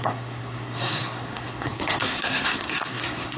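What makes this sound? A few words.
sticker sheet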